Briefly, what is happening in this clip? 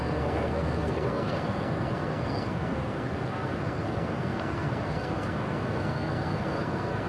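45-ton electric locomotive moving slowly away with its five Koki 200 container wagons: a steady rumble of motors and wheels on rail. Faint, irregular high-pitched chirps run over it.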